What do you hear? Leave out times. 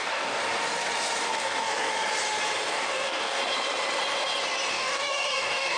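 An EF210 electric locomotive hauling a long container freight train approaches and passes at speed.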